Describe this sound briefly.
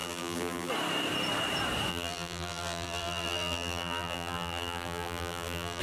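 Busy road traffic, engines running.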